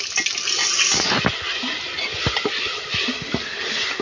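Water poured into a metal cooking pot on the fire, the pour stopping about a second in, then a few clinks of a metal ladle against the pot.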